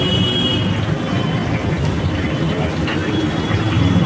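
Momos deep-frying in a wire fryer basket, the oil bubbling steadily, under a constant low hum of street noise and voices. A brief high squeal sounds in the first second.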